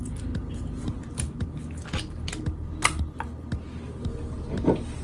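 Raw bluegill and catfish pieces being turned by hand in a bowl while seasoning them with salt and pepper: irregular wet squishes and slaps with light clicks against the bowl, over a low steady hum.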